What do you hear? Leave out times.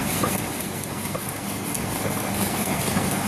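Heidelberg SM 74 two-colour sheetfed offset press running.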